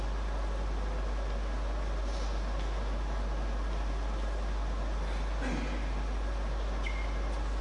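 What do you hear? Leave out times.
A steady low hum throughout, with scattered short clicks and knocks.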